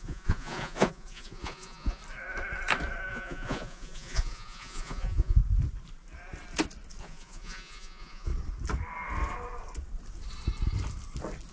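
Herd of small livestock bleating: four or five separate bleats, each lasting about half a second to a second, with scattered sharp knocks between them.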